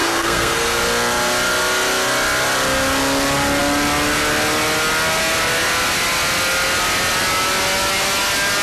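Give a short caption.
Race car engine running loud at wide-open throttle on a chassis dynamometer during a power pull.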